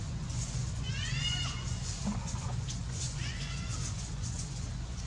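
Young long-tailed macaque crying: two high-pitched, arching, whimpering calls, one about one and a half seconds in and a shorter one about three and a half seconds in.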